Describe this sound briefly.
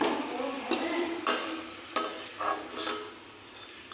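A perforated metal skimmer scraping and clinking against a steel wok as fried semolina sweets are lifted out of the hot oil: several short knocks and scrapes over a faint sizzle of the oil.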